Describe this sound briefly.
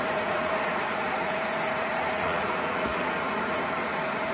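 Vax SpotWash spot carpet cleaner running steadily: its suction motor gives an even rush of air with a constant whine as the hand tool is drawn over the carpet.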